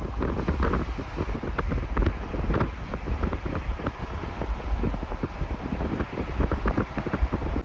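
Wind buffeting the microphone: a heavy, uneven low rumble mixed with many irregular small knocks and crackles, which cuts off abruptly near the end.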